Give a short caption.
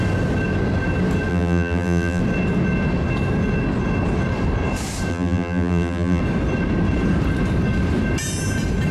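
Freight cars rolling through a road crossing with a continuous rumble and clickety-clack of wheels over the rail joints, the crossing bell ringing steadily.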